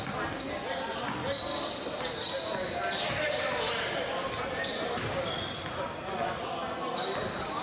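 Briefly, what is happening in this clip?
Basketball bouncing on a hardwood gym floor during play, with indistinct voices of players and spectators echoing in the hall.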